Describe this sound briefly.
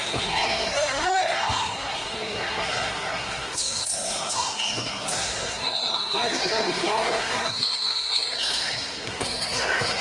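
Basketball game sounds in a gym: a basketball bouncing on the hardwood court under steady, indistinct shouting and chatter from players and spectators, with echo from the large hall.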